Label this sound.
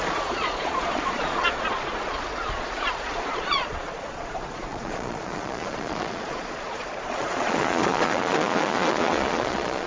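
ocean waves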